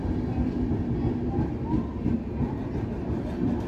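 Indian Railways LHB passenger coaches passing at speed: a steady rumble and rattle of wheels running on the rails, with clickety-clack over the rail joints.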